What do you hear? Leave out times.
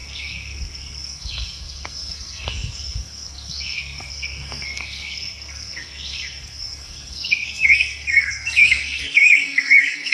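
Several songbirds singing at once in short chirping phrases over a steady high-pitched insect trill.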